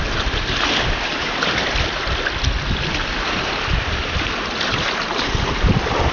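Wind buffeting the microphone in uneven gusts over a steady rush of water, the gusts growing stronger near the end. A couple of sharp clicks right at the start.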